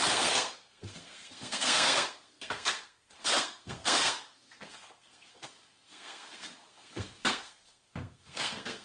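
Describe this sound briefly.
Steel notched trowel spreading and combing thinset mortar across shower wallboard.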